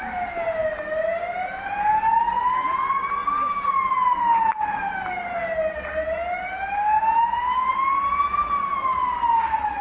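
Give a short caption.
Emergency vehicle siren wailing.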